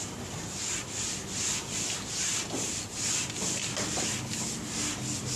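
A whiteboard eraser wiping across a whiteboard in quick back-and-forth strokes, a soft repeating swish about three times a second.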